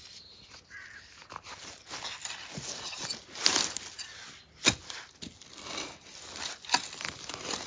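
Garden fork being pushed into soil and levered through leaf litter and strawberry plants: irregular scraping and crunching, with sharper crunches about three and a half and four and a half seconds in. It is quieter at first, with faint rustling as a gardening glove is pulled on.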